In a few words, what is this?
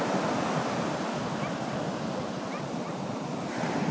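ocean surf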